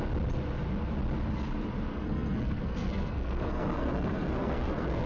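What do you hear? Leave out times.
Inside an EN57 electric multiple unit under way: a steady, loud rumble of wheels on the rails with a faint traction-motor whine.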